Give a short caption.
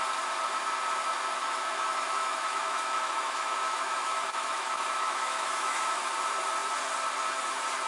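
Gas-welding torch flame hissing steadily and evenly while a weld is run with hand-fed filler rod.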